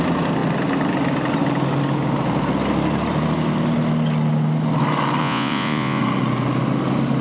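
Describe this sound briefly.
World War II tracked armoured vehicles, an M4 Sherman tank among them, driving slowly past one after another with their engines running steadily and their tracks rolling on the road.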